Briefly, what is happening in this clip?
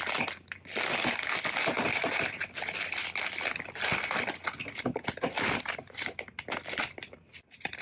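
Plastic packaging of frozen fish balls crinkling as the bags are handled, cut open and emptied, with small clicks and knocks as the frozen balls drop into plastic storage tubs. There are a few brief pauses.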